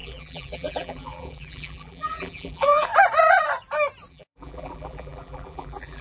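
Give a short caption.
Chickens.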